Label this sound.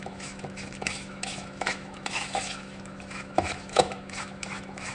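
fork and bowl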